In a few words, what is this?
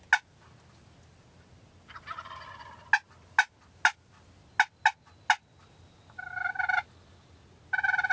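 turkey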